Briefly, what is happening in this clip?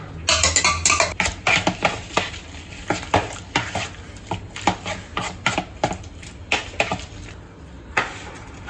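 A wooden spatula stirring and scraping through imitation crab sticks and mayonnaise in a plastic bowl.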